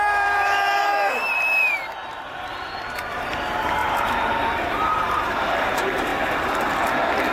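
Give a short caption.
Large open-air festival crowd cheering and shouting between songs at a metal concert, many voices overlapping.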